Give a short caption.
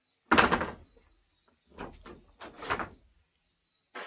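Hammer striking nails through corrugated roofing sheets into the roof timbers.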